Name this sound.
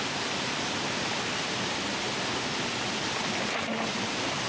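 noise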